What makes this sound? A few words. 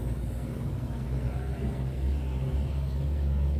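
vehicle engine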